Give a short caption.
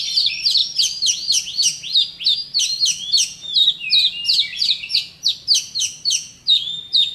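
Long-tailed shrike (cendet) singing nonstop.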